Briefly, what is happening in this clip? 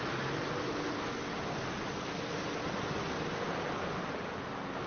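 Off-road 4x4s, a Toyota FJ Cruiser among them, driving through a flooded mud track: engines pulling under load while the tyres splash and slosh through mud and puddles. The noise swells and eases in waves as each vehicle passes.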